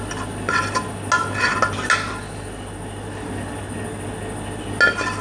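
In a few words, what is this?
ladle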